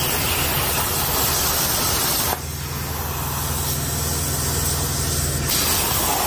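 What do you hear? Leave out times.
Plasma torch of an Everlast 82i plasma cutter cutting through metal plate on a Langmuir Crossfire XR CNC table: a loud, steady hissing rush of the arc and its air.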